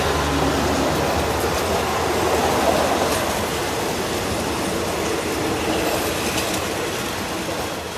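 Passenger train coaches rolling past on the track, a steady rumble of wheels on rails that fades over the last few seconds as the rear of the train moves away.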